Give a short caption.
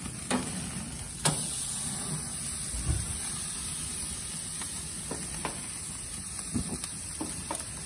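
Tomahawk steak sizzling as it sears over a propane gas grill at about 600 degrees, a steady hiss with fat dripping and flaring into flames. A few sharp clicks and knocks come from the metal tongs turning the steak on the grates.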